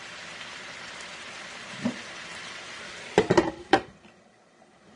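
Shrimp sizzling in butter in an electric skillet, a steady frying hiss. About three and a half seconds in, a few sharp clanks as the glass lid is set on the pan, after which the sizzle goes much quieter and muffled under the lid.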